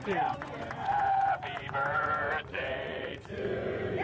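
Voices singing a run of held notes that waver in pitch, with short breaks between them.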